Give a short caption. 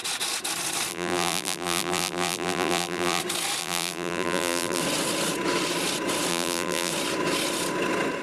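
Turning tool cutting into a pine and epoxy resin bowl spinning on a wood lathe.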